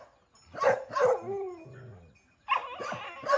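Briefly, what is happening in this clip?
Several dogs barking and yelping in rapid short bursts.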